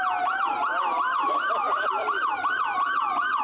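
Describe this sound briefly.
Several emergency-vehicle sirens sounding together as parade vehicles pass.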